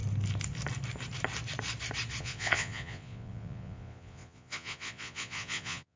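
Kitchen knife sawing through citron flesh and rind against a wooden cutting board in quick, short strokes; the sound cuts off suddenly a little before the end.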